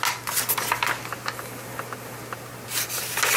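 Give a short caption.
Hands folding and creasing a sheet of thin two-coloured origami paper.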